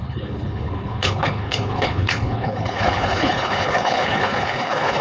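Several quick clicks of the electric wire-rope hoist's pendant switch, then the hoist's motor and gearbox run with a steady mechanical whir as the newly wired switch is tested.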